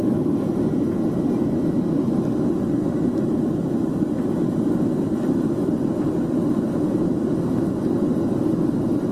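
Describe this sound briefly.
Steady cabin noise inside a Boeing 737-800 in flight: an even, low-pitched drone from its CFM56 jet engines and the airflow over the fuselage, heard through the cabin wall.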